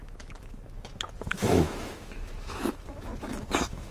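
A person tasting yogurt: soft mouth and eating sounds with a few short clicks, the loudest about one and a half seconds in.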